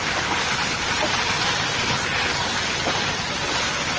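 Chicken pieces with chopped tomato, onion and capsicum sautéing in a pan with a steady sizzle as they are stirred.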